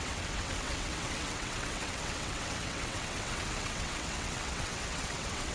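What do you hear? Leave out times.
Fountain water splashing and falling steadily, an even rushing hiss with no breaks.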